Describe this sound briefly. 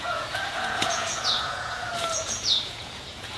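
Leafy plant stems being snapped and bunches of leaves rustling as greens are picked and piled into a woven basket.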